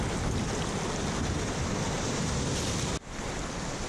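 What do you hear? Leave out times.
Sea surf breaking and washing over shoreline rocks, with wind buffeting the microphone; the sound dips briefly a few times.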